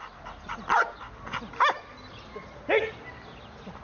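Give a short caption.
A Belgian Malinois barking.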